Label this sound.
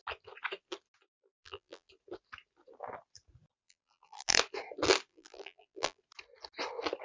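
chewing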